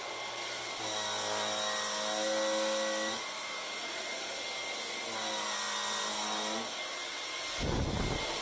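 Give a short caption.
Cordless stick vacuum cleaner switched on and running steadily with a high whine while sucking at a toilet bowl.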